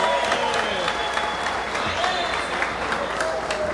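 An audience applauding, many hands clapping steadily, with faint voices underneath.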